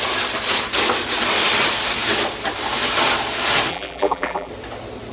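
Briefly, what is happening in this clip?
Kitchen handling noises: an uneven rustling hiss with a few knocks.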